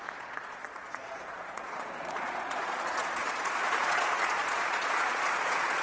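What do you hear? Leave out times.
Large audience applauding steadily.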